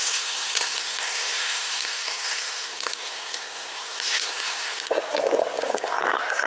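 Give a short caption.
Vegetarian white pudding frying in a pan over an open wood fire: a steady sizzle dotted with sharp crackling pops.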